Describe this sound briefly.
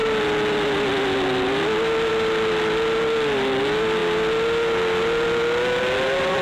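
Brushless motors and propellers of a 250-size FPV racing quadcopter, picked up by the onboard camera as a loud, steady buzz. Its pitch dips and climbs back several times as the throttle changes.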